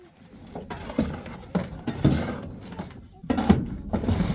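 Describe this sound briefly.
Gravel being shoveled out of a pickup truck's metal bed.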